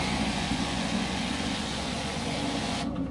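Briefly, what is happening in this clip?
Pressure washer running steadily while a flat surface cleaner's spinning spray bar hisses water against block paving.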